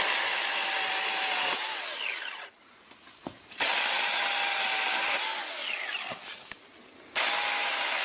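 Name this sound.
chainsaw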